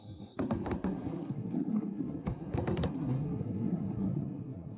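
Aerial fireworks display: a descending whistle ends about half a second in, followed by a quick cluster of sharp shell bursts. A second cluster of bursts comes about two and a half seconds in, and a low rumble fades after each.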